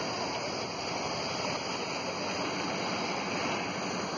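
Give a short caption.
Construction-site noise: an engine running steadily under a constant hiss.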